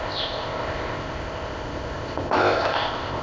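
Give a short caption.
Cricket bat striking the ball.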